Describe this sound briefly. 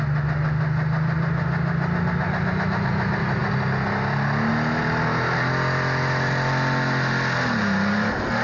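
Diesel engine of a modified pulling tractor revving hard under load as it drags the weight sled.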